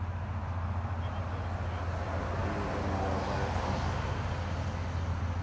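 A car engine running with a steady low hum, and a wash of road or traffic noise that swells and fades around the middle.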